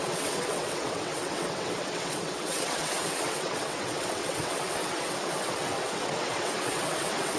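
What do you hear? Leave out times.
Rushing whitewater of a small creek's rapids, heard close up from the kayak as it runs the drops.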